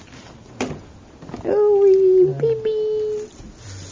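Cattle mooing: one drawn-out call held at a steady pitch for nearly two seconds, with a short break midway, preceded by a brief knock.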